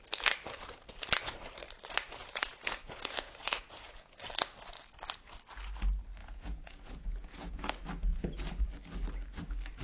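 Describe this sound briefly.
Hands kneading, squeezing and pressing a lump of clear slime mixed with makeup and glitter, making a quick run of sticky crackles and pops.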